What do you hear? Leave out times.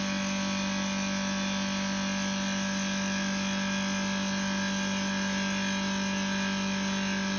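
CNC wood turning lathe running steadily with a strong hum, its double blades cutting a spinning wooden spindle with a continuous hiss of wood shavings.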